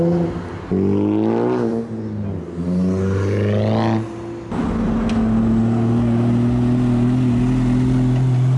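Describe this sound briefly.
Several modified cars accelerating away in turn, their engines revving up in pitch and dropping back at each gear change, one after another.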